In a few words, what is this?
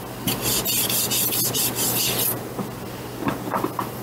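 whiteboard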